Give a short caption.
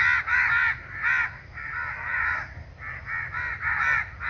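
A flock of crows cawing over and over, many short harsh calls overlapping into a steady chorus with a few brief lulls.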